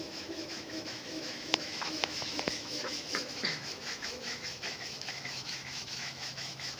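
Stiff scrubbing brush worked back and forth over a wet steel drill hammer coated in degreaser: a continuous scratchy rasp of bristles on metal, with a few sharp clicks about two seconds in.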